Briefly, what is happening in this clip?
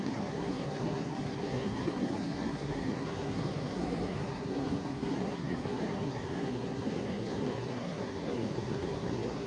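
An Ercoupe's piston engine and propeller run steadily on final approach and the landing rollout, heard from inside the cockpit.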